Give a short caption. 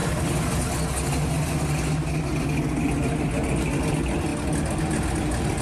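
Engines of classic American muscle cars running at low speed as they cruise past in a slow line: a steady low exhaust rumble.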